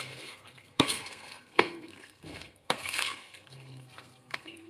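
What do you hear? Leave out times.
Chicken pieces being mixed by hand and spoon into a yogurt-and-spice marinade in a plastic bowl: wet squelching, with irregular sharp knocks of the spoon against the bowl.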